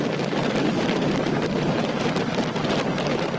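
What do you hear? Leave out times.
Steady wind rushing over the microphone of a camera on a 2010 Ducati Multistrada riding at road speed, with the motorcycle's engine and tyre noise under it.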